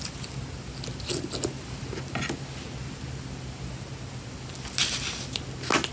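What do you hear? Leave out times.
Glossy slime being squeezed, stretched and pressed by hand, giving scattered sticky pops and clicks in short clusters with quiet gaps between.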